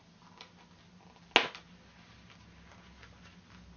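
A single sharp click about one and a half seconds in, as the snap button on a small leather trifold wallet is unfastened. Faint handling rustle and small ticks from the leather around it.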